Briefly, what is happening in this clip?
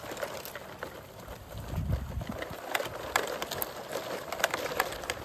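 Plastic toy dump trucks loaded with small toy cars being rolled over dirt and pebbles.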